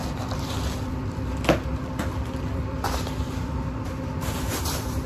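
Rustling and crinkling of a padded paper mailer being handled, with scattered short rustles and one sharp snap about one and a half seconds in.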